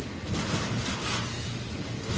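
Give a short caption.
BNSF double-stack intermodal freight train's well cars rolling past close by: a steady rumble of steel wheels on rail.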